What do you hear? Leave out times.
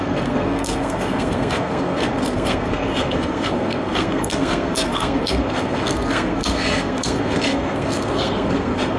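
Close-miked chewing and crunching of raw cucumber and onion slices, with many short crisp crunches and mouth clicks throughout, over a steady low hum.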